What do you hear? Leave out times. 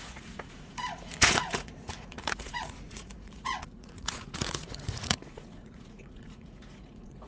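Foil fruit-snack wrapper being torn open and crinkled.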